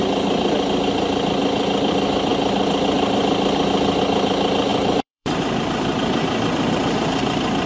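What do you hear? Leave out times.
Engine idling with a steady, unchanging low hum.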